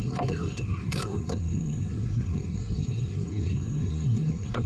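A few sharp clicks and knocks as fishing rods and tackle are handled in a small boat and a freshly caught prawn is unhooked, over a steady low rumble.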